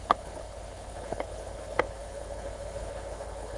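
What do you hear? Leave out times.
Range Rover's engine running steadily at low revs as the SUV crawls over snow.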